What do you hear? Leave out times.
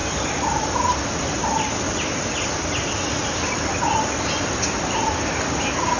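A steady, high-pitched insect chorus, crickets or similar, with short chirps scattered through it.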